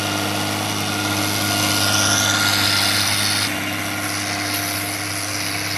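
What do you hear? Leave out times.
Turbocharged Mercedes-Benz 352 six-cylinder diesel of a CBT 2600 tractor running steadily while it pulls a seven-row planter.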